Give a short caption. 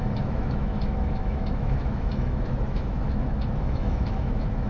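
City bus driving at motorway speed, heard from the driver's seat: a steady low drone of engine and tyre noise.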